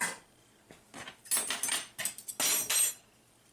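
Kitchen utensils and dishes clattering as they are cleared away: about five separate bursts of knocks and clinks, some with a short metallic ring.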